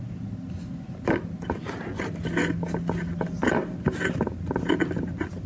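Foam squishy toys being handled and set down one by one on a plastic tray: a string of light taps and knocks, with a sharper knock about three and a half seconds in.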